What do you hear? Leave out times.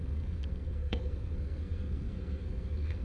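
Steady low rumble of wind and road noise while riding a bicycle in traffic, with passing vehicles swelling and fading several times.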